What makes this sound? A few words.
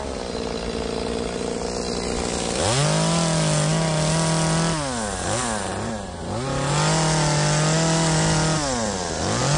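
chainsaw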